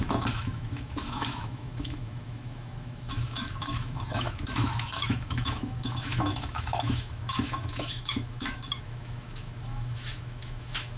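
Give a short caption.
Hands mixing oiled raw potato, carrot and lemon pieces on a ceramic plate.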